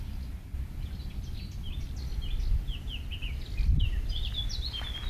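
Wind buffeting the phone's microphone with a low rumble, while a small songbird twitters a quick run of short chirps through the middle and later part. A low thump comes about three and a half seconds in.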